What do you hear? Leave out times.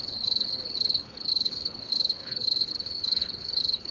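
Cricket chirping in a steady, even rhythm: a high-pitched pulsing chirp repeating without a break.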